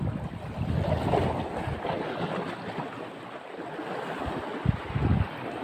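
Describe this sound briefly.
Sea waves washing over the rocks of a shallow reef.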